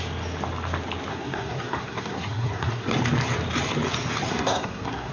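Pot of sambar simmering on the stove with faint bubbling, and a ladle stirring through it in the second half.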